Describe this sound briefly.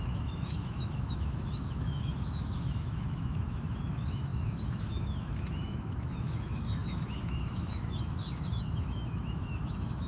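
Many small birds chirping and singing in a dawn chorus, over a steady low outdoor rumble and a thin steady high whine.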